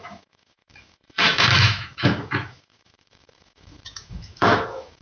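Plastic K'nex pieces being handled: short clattering rattles about a second and a half and two and a half seconds in, then one sharp plastic click near the end, as a piece is snapped onto the model.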